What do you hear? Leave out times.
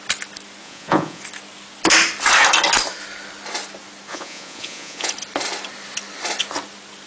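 Small metal objects clicking and clacking against a strong magnet as they snap onto it and are pulled off, in scattered bursts of sharp clicks and short clatters. A faint steady hum runs underneath.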